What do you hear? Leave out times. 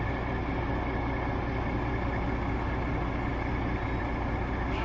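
Heavy diesel engine of a cabover semi-truck running steadily at low revs while it hauls a house-moving trailer, a deep even drone.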